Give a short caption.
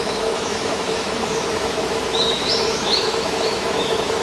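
Small birds giving many short, high chirps scattered all through, over a steady background rush with a faint constant hum.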